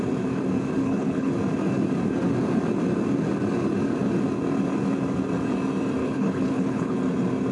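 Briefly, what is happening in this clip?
Royal Enfield Classic 350's single-cylinder engine running steadily at about 60 mph, with wind rush on the helmet mic. It grows gradually louder.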